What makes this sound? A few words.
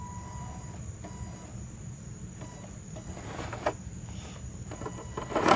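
RC crawler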